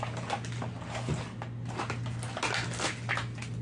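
Clear plastic packaging of a fishing lure kit being handled and opened: scattered crackles and clicks of the plastic, over a steady low hum.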